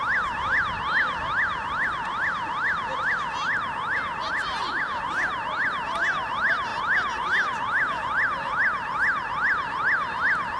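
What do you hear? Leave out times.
Emergency vehicle siren on its fast yelp setting.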